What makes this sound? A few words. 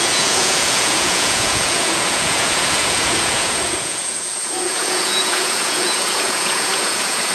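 water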